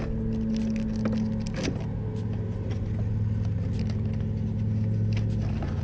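Plastic lure packets and cardboard crinkling and rustling as a hand sorts through a tackle box, with many short crackles, over a steady low hum.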